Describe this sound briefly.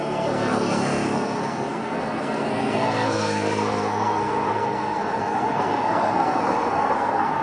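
Steady road traffic noise.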